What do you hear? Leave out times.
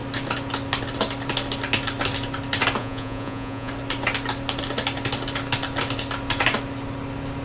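Typing on a computer keyboard.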